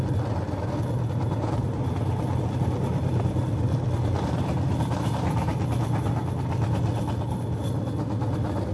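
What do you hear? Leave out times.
Engine of a Cambodian norry (small rail trolley) running steadily while it travels along the track: a constant low hum with a haze of running noise over it.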